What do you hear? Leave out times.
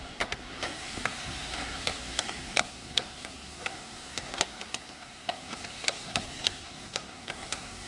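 Irregular sharp clicks and clacks from interlocking EventDeck Ultra plastic turf-protection panels as they are handled, locked together and walked on, over a steady background hiss.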